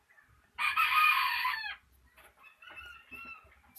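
A rooster crowing once, a loud call about a second long starting about a second in, followed by fainter, higher calls near the end.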